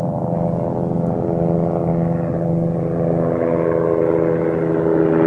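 Helicopter flying overhead: a steady drone with several tones that slowly shift in pitch, growing a little louder toward the end.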